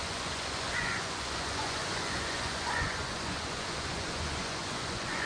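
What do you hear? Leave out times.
Pool water sloshing as swimmers paddle through it.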